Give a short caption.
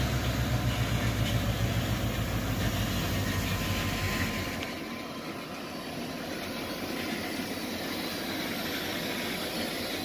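Florida East Coast Railway diesel locomotive moving slowly with a cut of hopper cars, its engine making a loud steady low drone over the rumble of wheels on the rails.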